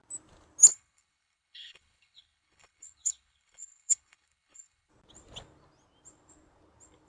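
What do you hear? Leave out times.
Small songbirds calling: a scattering of short, high chips.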